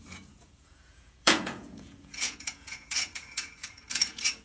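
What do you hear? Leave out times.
Metal knocks and clanks as the brake lathe's twin-cutter head is handled and lifted off the machine.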